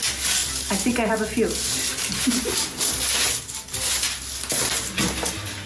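Dry reed stems rustling and clicking against each other as they are pulled out of a tall bundle, with a brief murmur from a person's voice about a second in.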